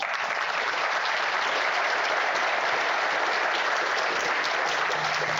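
Audience applauding: dense, even clapping that breaks out abruptly and holds steady.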